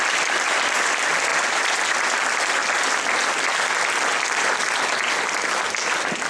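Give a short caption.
Large audience applauding steadily, the clapping starting the moment the orchestra's final piece ends.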